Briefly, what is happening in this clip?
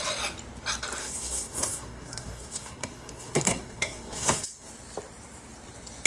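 Spoon scraping and clinking in a soup bowl while eating.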